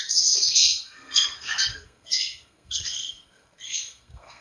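Peach-faced lovebirds chirping in short, scratchy bursts, about one a second, with brief pauses between.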